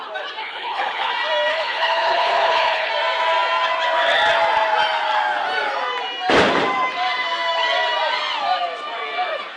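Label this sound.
crowd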